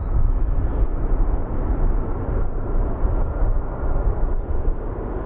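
Airbus A320-214's CFM56 turbofan engines at takeoff thrust during the takeoff roll, heard from behind as a loud, steady, deep rumble with a faint steady whine above it.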